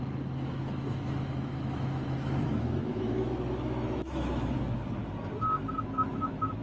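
Cat D6K2 LGP bulldozer's diesel engine running steadily, its note changing about two and a half seconds in, with a single sharp click midway. Near the end comes a quick run of about seven high-pitched beeps.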